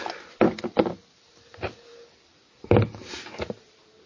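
A beer glass and an aluminium can handled on a windowsill: five short knocks and taps in about three seconds, the loudest about three seconds in, with faint rustling between.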